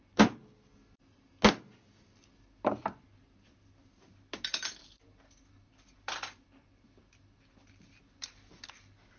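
Claw hammer striking a centre punch into a metal gland plate to mark holes for drilling: three sharp metallic taps about a second and a quarter apart, the third softer. Two longer clattering sounds follow, then a few faint clicks.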